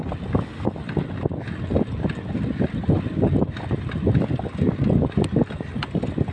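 Wind buffeting the microphone of a camera on a moving bicycle: a loud, uneven rush that keeps surging and dropping. A couple of sharp ticks come late on.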